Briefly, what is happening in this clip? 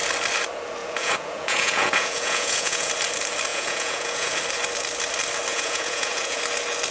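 Welding machine pushing a heavy overload current, about 170 amps, through a wire connection; it runs with a steady raspy buzz and a constant whine.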